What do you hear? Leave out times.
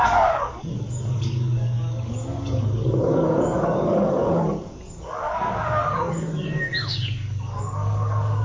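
Birds chirping and tweeting in short rising and falling calls over a steady low hum.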